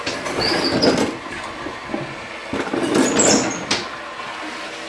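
Hand kneading and mixing flour and water into tortilla dough in a plastic mixing bowl: two stretches of rustling, scraping sound about a second long each, with a few short high squeaks.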